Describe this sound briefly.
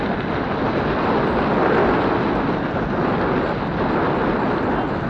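Wind buffeting the microphone of a helmet-mounted action camera on a moving mountain bike: a loud, steady rumbling rush with no distinct sounds in it.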